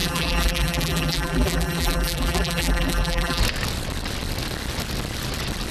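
Mahindra XUV500 driving over a rough gravel track, heard from inside the cabin: a steady rumble of engine and tyres on loose stones, with small knocks and rattles from the bumps. The noise drops a little about three and a half seconds in.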